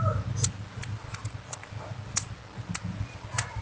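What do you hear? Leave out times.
Light clicks of wooden bracelet beads knocking together as the bracelet is turned in the fingers.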